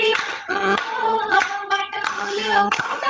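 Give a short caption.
Singing with steady hand clapping keeping time, in a small room.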